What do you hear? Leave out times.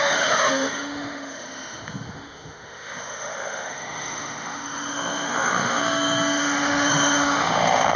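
Compass radio-controlled helicopter flying aerobatics, its rotor and drive whirring steadily. The whir swells louder.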